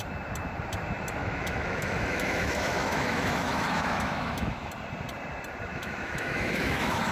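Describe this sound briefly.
Cars passing on the road, each a swell of tyre and engine noise that rises and fades.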